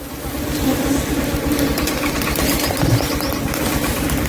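Honeybees buzzing around a freshly dug-out wild comb, a steady low hum, with scattered clicks and rustles of twigs and leaves being handled in the second half.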